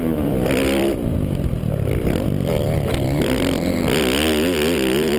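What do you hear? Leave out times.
Motocross bike engine heard close up from a bike-mounted camera, revving up and dropping off again and again as the throttle is worked around the track.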